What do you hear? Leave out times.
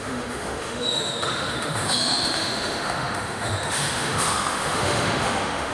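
Celluloid-type table tennis ball struck back and forth in rallies, sharp clicks off the bats and the table, some ringing briefly. The hall echoes, and people talk in the background.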